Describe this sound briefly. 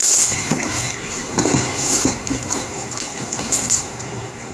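A cardboard box being unpacked and cut open with a knife: scattered rustles, scrapes and crinkles of cardboard and plastic wrap.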